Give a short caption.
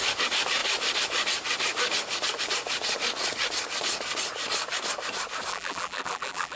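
Hand saw cutting through a dead branch with quick, even back-and-forth strokes, clearing a trail.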